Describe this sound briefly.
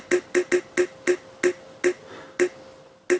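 Ticking of a spinning prize-wheel app as the wheel coasts: rapid identical clicks that slow steadily.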